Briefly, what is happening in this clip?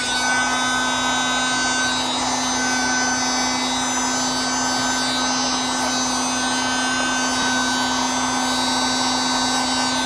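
Tiny USB-powered handheld vacuum running steadily, with a high motor whine and a rush of air that swells and fades several times as the nozzle moves.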